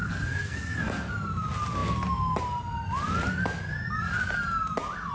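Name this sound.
police siren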